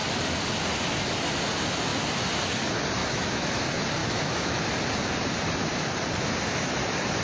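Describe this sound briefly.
Steady rushing roar of floodwater pouring through a dam's open spillway gates and churning below.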